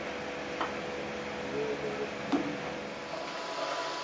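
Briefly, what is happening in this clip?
A steel spoon stirring sugar into hot milk in a steel saucepan, with a few light clicks as the spoon touches the pan, over a steady background hum.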